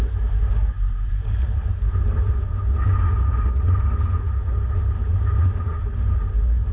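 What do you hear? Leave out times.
Wind buffeting an action camera's microphone: a steady, gusting low rumble.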